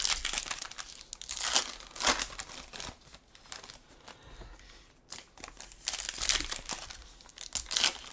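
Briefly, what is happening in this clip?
Trading-card pack wrappers crinkling and tearing as packs are ripped open and handled by hand, in irregular bursts.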